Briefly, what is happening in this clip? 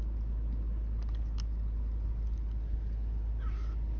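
Steady low rumble, with a few light clicks and taps from handling a spinning reel and rod.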